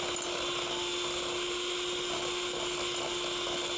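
Electric hand mixer running with a steady hum, its beaters whipping egg yolks in a glass bowl until they turn thick and sticky: the preliminary beating for homemade mayonnaise.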